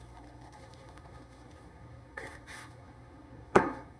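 Salt shaken from a small plastic shaker over raw chicken in a slow cooker, with a faint patter of grains and a brief louder hiss about two and a half seconds in. A single sharp knock near the end is the loudest sound.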